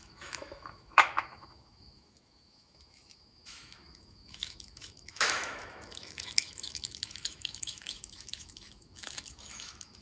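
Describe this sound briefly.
Prehensile-tailed porcupine chewing and crunching food, a steady run of fast small crunches and clicks.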